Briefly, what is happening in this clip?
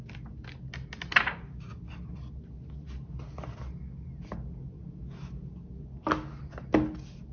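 Paper pages of a hand-bound notebook being flicked and handled, many small rustles and clicks, with a few louder knocks as the book is closed and laid down on a wooden table.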